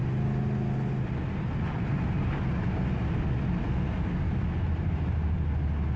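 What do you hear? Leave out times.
A 1969 Chevrolet Impala's engine running steadily under way, heard from inside the cabin with road noise. Its note shifts a few times as the speed changes.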